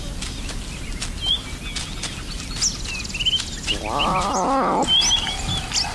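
A lion growls once for about a second, about two-thirds of the way through, over faint bird chirps.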